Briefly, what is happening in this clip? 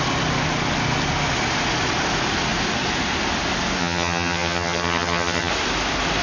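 Heavy diesel trucks and motorcycles passing on a rain-wet road: a steady drone of engines mixed with the hiss of tyres on wet asphalt.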